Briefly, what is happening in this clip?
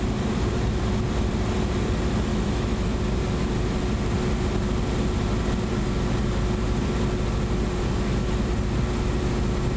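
Light aircraft's piston engine and propeller droning steadily, heard from inside the cabin mixed with airflow noise, during a low approach to a grass airfield.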